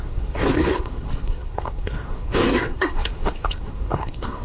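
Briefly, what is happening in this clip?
Close-miked eating: chewing and wet mouth sounds from spoonfuls of a minced, rice-like dish.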